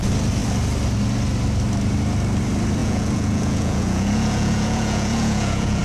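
Quad bike (ATV) engine running steadily, its pitch rising a little for a while about three and a half seconds in and then settling.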